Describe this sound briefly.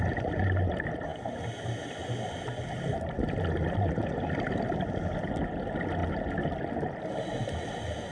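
Scuba regulator breathing heard underwater through a camera housing.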